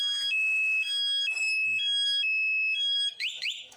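Bohante remote motorcycle alarm siren sounding, set off by switching on the ignition while the alarm is armed. It is very loud and alternates between a higher and a lower tone about every half second. Then it breaks into a quick rising-and-falling sweep and cuts off near the end.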